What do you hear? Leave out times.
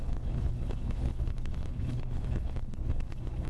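Car driving on a snowy road.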